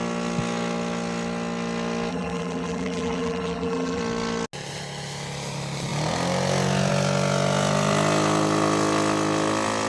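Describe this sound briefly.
Engine and propeller of a quarter-scale SE5a model biplane in flight, running steadily.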